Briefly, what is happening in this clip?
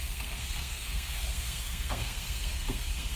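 Thin potato slices sizzling as they fry in oil in an aluminium pan.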